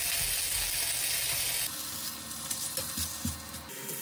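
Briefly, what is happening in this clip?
Bacon strips sizzling in a nonstick frying pan, with tongs clicking and tapping against the pan as the strips are laid in and moved about.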